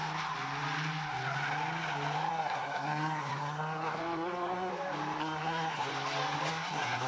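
Nissan 350Z drifting: its 3.5-litre V6 revs up and down repeatedly under a steady squeal of sliding rear tyres.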